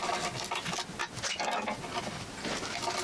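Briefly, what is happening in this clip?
Socket ratchet clicking in quick runs as it backs out the bolts of an LS 5.3 L V8's front timing cover, with a few short squeaks.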